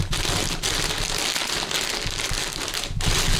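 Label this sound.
plastic bag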